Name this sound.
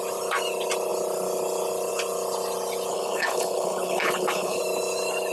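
wooden boards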